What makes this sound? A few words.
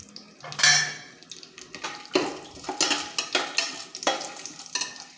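spatula stirring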